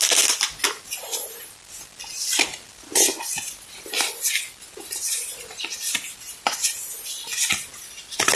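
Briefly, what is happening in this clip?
A trading-card booster pack's wrapper being torn open and crinkled, with cards handled and flipped.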